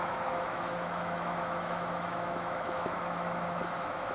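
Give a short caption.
MBTA commuter train of bi-level coaches running through the station.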